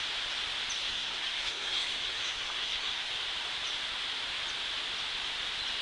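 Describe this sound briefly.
Hummingbirds giving short, high chip notes, scattered irregularly, over a faint steady high-pitched hiss.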